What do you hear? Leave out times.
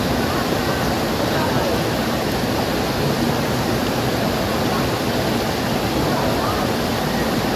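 Low, wide cascade waterfall and shallow river water rushing steadily over rocks.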